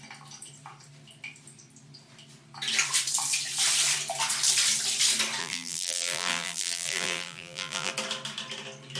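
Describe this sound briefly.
Water from a wall tap running into a plastic bucket.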